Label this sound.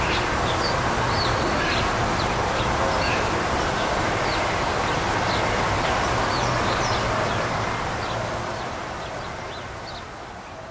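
outdoor ambience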